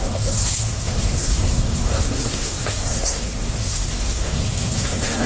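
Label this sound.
goose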